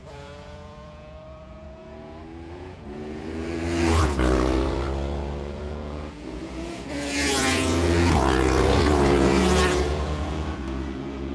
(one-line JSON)
{"title": "Scarborough, UK - motorcycle road racing 2012 ...", "date": "2012-04-15 11:32:00", "description": "600-650cc twins qualifying ... Ian Watson Spring Cup ... Olivers Mount ... Scarborough ...\nopen lavalier mics either side of a furry table tennis bat used as a baffle ...grey breezy day ...", "latitude": "54.27", "longitude": "-0.41", "altitude": "147", "timezone": "Europe/London"}